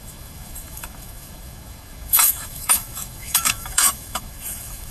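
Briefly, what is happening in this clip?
Metal serving spatula and fork clinking against a ceramic plate as a crusty saffron rice pilaf is cut and served: one sharp clink.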